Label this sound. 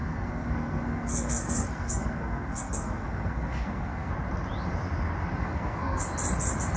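bird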